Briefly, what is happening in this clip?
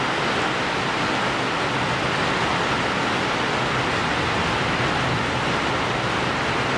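Heavy rain pouring down steadily, an even rushing hiss, with a low hum from the departing electric train underneath.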